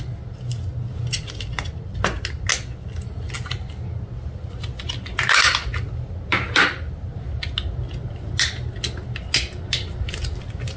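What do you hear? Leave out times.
Slime and its add-ins being handled in close-up.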